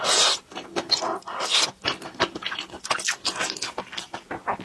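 Close-miked mouth sounds of a person eating spicy stir-fried noodles: wet slurping and chewing in quick, irregular bursts.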